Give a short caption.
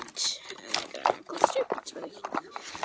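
Close handling noise on a phone's microphone: a string of short clicks, knocks and rustles as a hand moves right over it.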